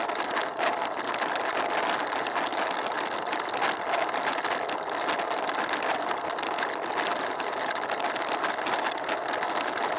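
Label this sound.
bicycle on cobblestones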